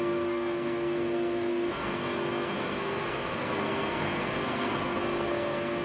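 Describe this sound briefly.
Hertz HSC FRECON 60 industrial rotary screw air compressor with a 60 kW inverter-driven motor running: a loud, steady machine drone with several humming tones that shift in pitch a few times.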